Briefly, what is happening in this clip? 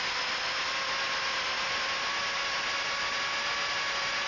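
A micro FPV quad's four HGLRC 1104 7500kv brushless motors spinning Gemfan 3018 props, heard from on board: a steady buzzing whine whose pitch drifts gently up and down with throttle.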